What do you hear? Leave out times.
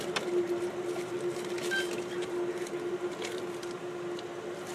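Amtrak Empire Service passenger train heard from inside the moving coach: a steady hum over the rumble of the running train, with scattered light clicks and rattles.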